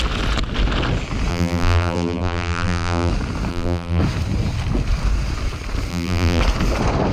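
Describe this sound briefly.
Mountain bike riding fast over a rough dirt trail: wind buffeting the bike-mounted camera's microphone over a steady rumble of knobby tyres on dirt and stones, with frequent rattles and knocks as the bike bounces over bumps.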